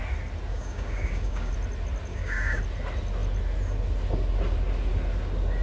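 A crow cawing: two short, loud caws about three seconds apart, with a fainter call between them, over a low rumble that grows a little louder in the second half.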